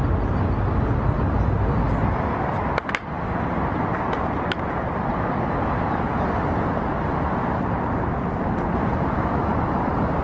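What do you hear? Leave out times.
Steady vehicle rumble.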